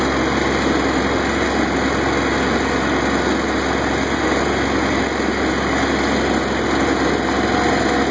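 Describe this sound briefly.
Kubota B2100 compact diesel tractor running steadily under load, driving a front-mounted Kubota B2660 snowblower that is throwing snow.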